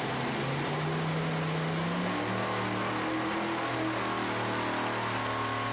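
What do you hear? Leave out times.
Twin-turbo 615-cubic-inch methanol big-block V8 making a full-throttle dyno pull at 20 psi boost.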